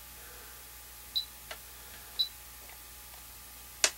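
Two short, high beeps about a second apart from a handheld RC transmitter as its menu is stepped through, with a faint click between them, over near silence.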